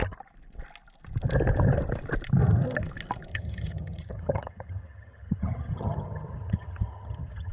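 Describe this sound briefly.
Water gurgling and sloshing around a camera moving between underwater and the surface, with irregular splashes and a few sharp knocks.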